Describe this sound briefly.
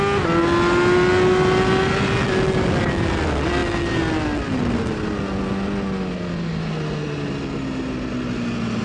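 A 2016 BMW S1000RR's inline-four engine at racing speed, heard from the bike with heavy wind rush.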